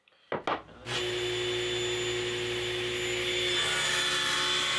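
Two sharp clicks, then a table saw running steadily. About four seconds in the blade starts cutting a slot part-way through a walnut octagon block pushed across it on a 30-degree sled, and a louder, higher cutting noise joins the steady running.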